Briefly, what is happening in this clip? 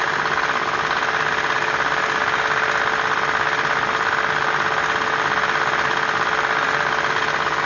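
A machine's motor running steadily, with a constant hum and a fast, even rattle.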